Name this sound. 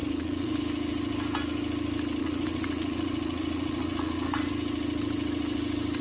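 sandblaster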